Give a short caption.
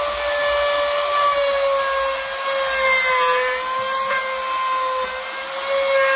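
The electric motor of a homemade wood-boring machine runs with a steady high whine while its bit drills into a wooden workpiece. The pitch sags slightly a few times as the bit takes load, with scraping cutting noises and a few sharp clicks.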